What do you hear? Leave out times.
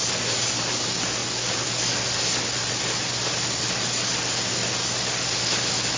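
Pencil painting machine running: a steady hiss over a low, even hum.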